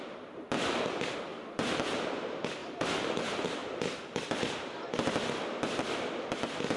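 Compound fireworks cakes firing in rapid succession: launch thumps and shell bursts over dense crackling, with a fresh volley cutting in every second or two.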